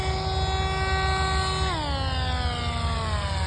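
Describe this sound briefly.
Propeller and motor whine of a small fixed-wing UAV flying past. The pitch holds steady and climbs slightly as it approaches.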